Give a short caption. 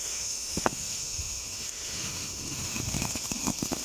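Small firework ground fountains (Lesli Joystick and Glitzerregen) burning on asphalt, a steady hiss with dense small crackles as they spray sparks.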